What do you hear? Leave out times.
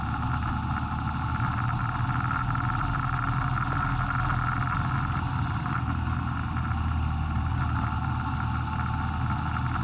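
A vehicle driving along a road, heard from on board: a steady engine hum with road and wind noise.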